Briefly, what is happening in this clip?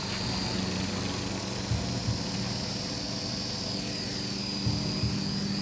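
Dragonfly 36 electric RC helicopter hovering low, its motor giving a steady high whine over the whir of the rotor.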